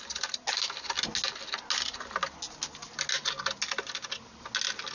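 Irregular small clicks and taps of a Torx T10 screwdriver backing screws out of a printer's plastic top cover.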